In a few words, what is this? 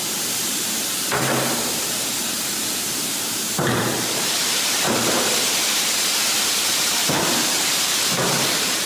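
sledgehammer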